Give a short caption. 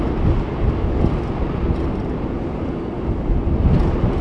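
Steady rumble of wind and tyres from a bicycle in motion.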